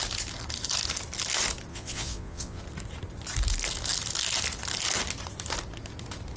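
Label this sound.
foil wrapper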